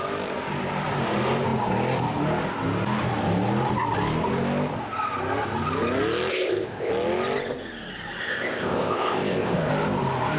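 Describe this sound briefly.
Cars spinning donuts and doing burnouts. Their engines rev up and down over and over while the tyres squeal and skid on the pavement.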